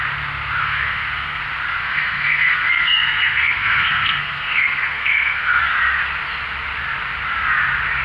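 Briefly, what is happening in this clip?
Birds calling continuously, a dense mix of short chirps and harsher calls, some of them crow-like caws.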